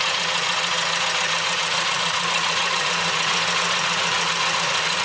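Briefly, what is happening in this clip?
1936 Indian Four's air-cooled inline four-cylinder engine idling steadily, at an even pace and level throughout.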